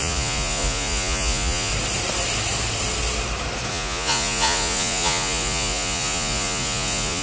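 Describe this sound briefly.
Stick (shielded metal arc) welding on a vertical joint: a steady hiss from the arc.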